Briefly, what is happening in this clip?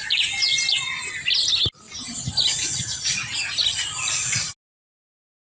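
Small birds chirping busily, many quick falling chirps over and over.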